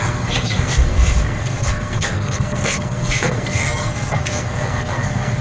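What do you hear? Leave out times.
Paintbrush bristles scratching and dabbing as liquid rust remover is brushed onto a rusty steel door plate lying on cardboard, in soft, irregular strokes over a low steady hum.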